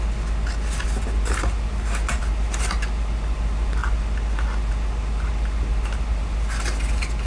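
Cardstock rustling and crackling as hands fold and press the wings of a small die-cut paper basket: scattered soft crinkles and clicks, with a sharper snap about two seconds in.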